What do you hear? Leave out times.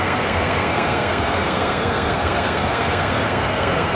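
Steady cockpit noise of a Yakovlev Yak-40 in level cruise: a constant rush of airflow over the nose and windscreen blended with the hum of its three rear-mounted turbofan engines, unchanging in level.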